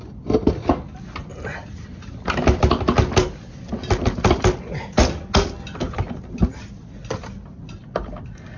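Metal clicks and knocks of a scooter's rear wheel with a chrome hubcap being worked onto its hub, irregular and busiest in the middle, with the sharpest knocks a little past five seconds in.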